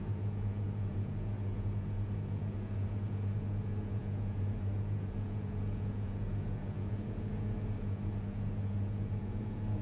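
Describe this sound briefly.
New Holland RG140B motor grader's diesel engine running at a steady, unchanging speed, a constant low drone.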